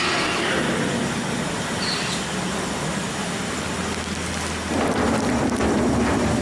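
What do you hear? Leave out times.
Sheet-metal barrel rumbling and clattering as it rolls over a concrete floor.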